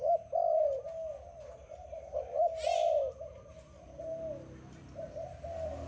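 Spotted dove cooing in repeated phrases of short, arching low coos, loudest about a half and two and a half seconds in. A brief higher chirp comes about two and a half seconds in.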